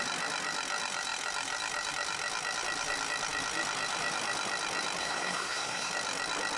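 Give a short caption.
Racing bikes' rear freewheel hubs clicking so fast that they merge into a steady, high buzz as the riders coast through a corner.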